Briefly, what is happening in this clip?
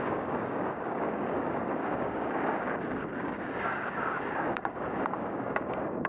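Steady rush of wind on the microphone and skis sliding through powder snow.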